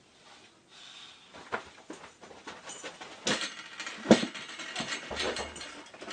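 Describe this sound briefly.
Scattered knocks, clicks and rustling of a person moving about close to the microphone in a small room.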